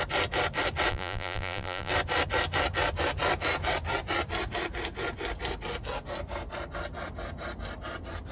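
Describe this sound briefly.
Ghost-hunting spirit box sweeping through radio stations.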